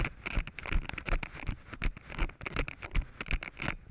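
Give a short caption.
Running footsteps on dry fallen leaves and earth: a quick, even rhythm of footfalls, each with a crunch and scrape of leaf litter.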